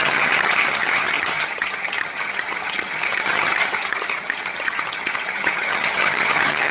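Audience applauding. The clapping thins out about one and a half seconds in, with single claps standing out, then swells again near the end.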